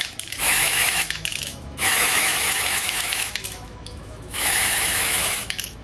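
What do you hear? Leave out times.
Aerosol lace tinting spray hissing in five bursts onto a wig's lace.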